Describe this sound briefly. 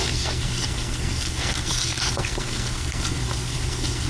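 Wooden stir stick scraping round a plastic cup, mixing pigment into epoxy resin in a run of soft, rhythmic strokes with a few light clicks. A steady low hum runs underneath.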